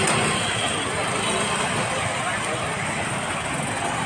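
Busy street ambience: a motor vehicle engine running close by, with voices mixed in.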